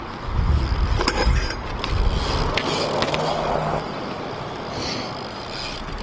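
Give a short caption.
BMX bike rolling over concrete, its tyres giving a rough rolling noise.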